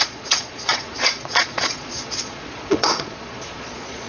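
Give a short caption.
Pepper mill being twisted to grind black pepper.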